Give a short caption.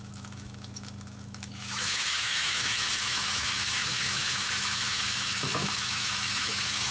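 Chicken pieces sizzling steadily as they sear in hot oil in a stainless steel skillet, with a few light taps of metal tongs against the pan as they are turned.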